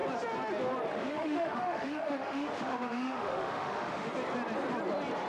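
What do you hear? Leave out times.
Arena crowd: a steady din of many voices talking and calling at once.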